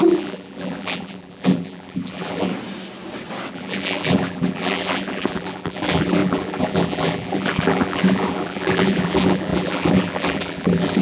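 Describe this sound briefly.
Irregular scuffs, scrapes and knocks of people moving crouched over the rock and loose stones of a cave floor, with the rustle of their clothing.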